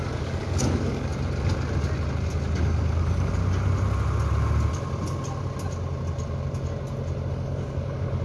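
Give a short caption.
Eicher tractor's diesel engine running steadily under load as it pulls a fully loaded trolley through soft soil.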